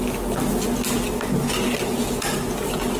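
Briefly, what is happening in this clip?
Playing cards being handled and laid down on a wooden tabletop: a few light clicks and taps.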